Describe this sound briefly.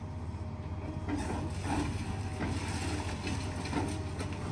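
Liebherr 954 excavator's diesel engine running with a steady low drone, under irregular knocks and crashes from hydraulic-breaker demolition of concrete and metal.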